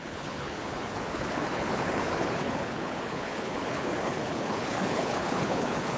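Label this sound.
noise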